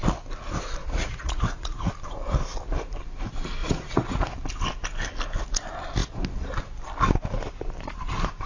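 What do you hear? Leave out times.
Close-miked biting and chewing of pieces of pale green melon, a dense run of wet, crisp crunches and mouth clicks without pause.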